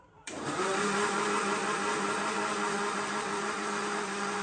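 Electric Indian mixer grinder switched on about half a second in: its motor spins up with a short rising whine, then runs steadily at full speed, grinding wet masala paste in a small steel jar held shut by hand.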